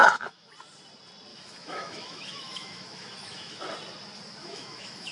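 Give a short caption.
Long-tailed macaques calling.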